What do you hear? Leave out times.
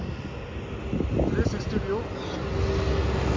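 Vehicle engine running with wind and road noise, as heard from a moving vehicle on a mountain road.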